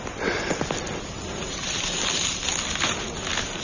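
Footsteps through forest undergrowth with dry grass and vegetation rustling and brushing close past, and a few light clicks of twigs.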